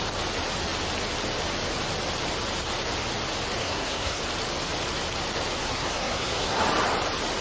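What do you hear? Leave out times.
Steady rushing of a small waterfall splashing onto rock.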